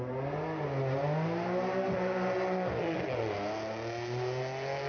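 Race car launching hard from the start line and accelerating away, its engine note climbing, dropping sharply at an upshift about three seconds in, then climbing again.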